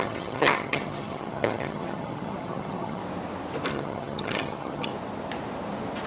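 Fish-cleaning sounds: a fillet knife and mahi-mahi fillets being handled on a plastic cleaning table and cutting mat, giving a few light knocks and scrapes, with a longer scrape near the end.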